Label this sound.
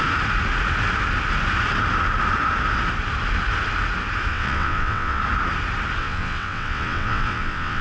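wind noise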